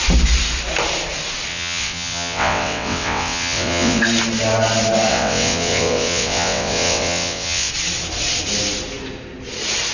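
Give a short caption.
Wooden stair handrail being rubbed down by hand, a sanding-like scrape repeated in quick, even strokes.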